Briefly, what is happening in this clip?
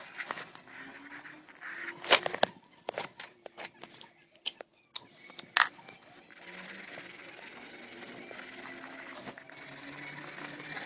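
Felt-tip markers scribbling and scratching across paper in quick colouring strokes, with a few sharp clicks scattered through.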